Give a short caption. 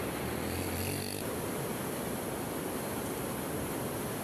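Steady rush of water pouring through a canal regulator's gates, broken by three short silent gaps.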